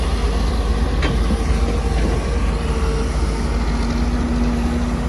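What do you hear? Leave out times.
Kobelco SK250 hydraulic excavator's diesel engine running with a steady low drone while it works.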